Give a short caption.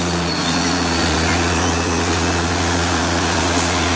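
A steady engine hum with low droning tones under an even hiss.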